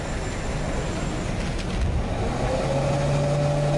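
Loud, steady din of a crowded exhibition hall with sound-system demos running. About three seconds in, a held low note sounds alongside it.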